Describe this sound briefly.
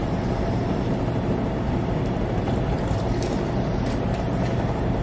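Hot water poured steadily from an electric kettle into a pot of tomato sauce with chicken in it, over a steady background hum.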